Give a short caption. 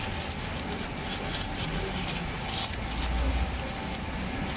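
Soft rustling and small scattered clicks of a tissue wiping and handling an electric fan's push-button selector switch, drying it after it was sprayed to free the stuck buttons.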